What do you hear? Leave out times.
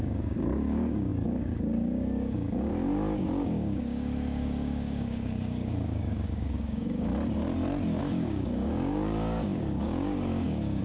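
Kawasaki KFX 700 ATV's V-twin engine revving up and easing off again and again.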